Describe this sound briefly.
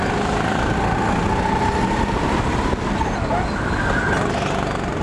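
Sodi RT8 go-kart's engine heard on board at racing pace, its note rising slowly along the straights and dropping back into the corners, several times over.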